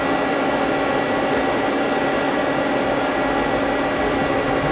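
Steady hum and hiss of a powered-up Mazak CNC lathe standing idle, its spindle not yet started, with a faint steady whine on top.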